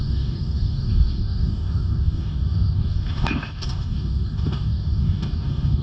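A baseball bat striking a ball off a batting tee: one sharp crack a little under three and a half seconds in, with a short ring after it. Steady low outdoor noise underneath.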